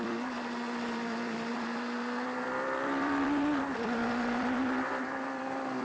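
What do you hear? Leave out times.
Onboard sound of a 1170 cc P&M Kawasaki inline-four race motorcycle held at high revs on a circuit.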